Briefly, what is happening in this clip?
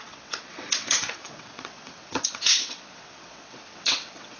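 Flat-blade screwdriver prying at the seams of a plastic laptop battery case, giving an irregular series of sharp plastic cracks, clicks and scrapes as the casing's clips and glued joints are forced.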